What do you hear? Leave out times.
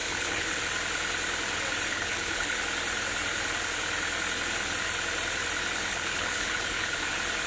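Band sawmill's engine running at a steady idle with a constant high whine.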